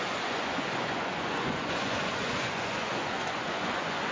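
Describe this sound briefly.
Ocean surf: small waves breaking and washing up a sandy beach, a steady, continuous hiss of water.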